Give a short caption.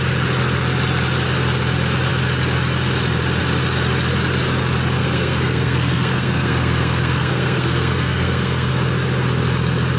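Tractor engine running steadily under load, at a very even level throughout.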